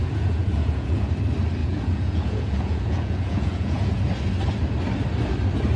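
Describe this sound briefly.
Freight cars of a mixed freight train (covered hoppers, tank cars, a boxcar) rolling steadily past: a continuous low rumble of steel wheels on rail.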